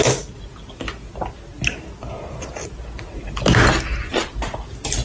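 A short slurp of hot broth from a spoon at the start, then soft chewing and small mouth clicks, with a sharp knock about three and a half seconds in.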